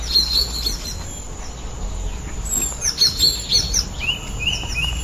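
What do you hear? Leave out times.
Wild birds chirping in several bursts of short, quick calls.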